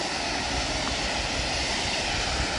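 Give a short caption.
Waterfall rushing steadily.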